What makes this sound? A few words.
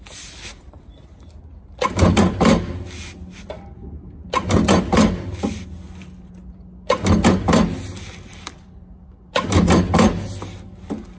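stapler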